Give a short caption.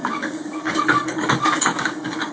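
Pit bull walking on a running treadmill: a steady motor hum with the dog's claws clicking on the belt in a quick, even rhythm.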